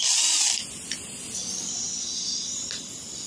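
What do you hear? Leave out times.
Cordless drill with a hex bit running in short bursts as it drives and backs out the screws of an electric scooter's stem clamp.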